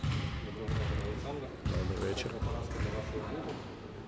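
Three dull, low thumps in the first two seconds, each sudden and irregularly spaced, with a man's voice saying a greeting near the middle.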